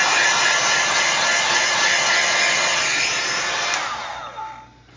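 Handheld hot-air blower running steadily over wet alcohol ink on paper, then switched off with a click about four seconds in, its fan winding down over the next second.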